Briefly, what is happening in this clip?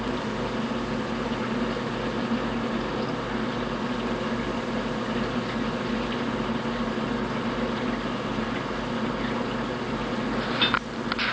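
Steady machine hum with several held tones over a low, evenly pulsing throb.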